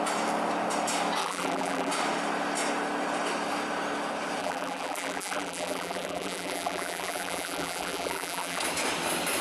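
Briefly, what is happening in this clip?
Montaz Mautino basket lift running through its station.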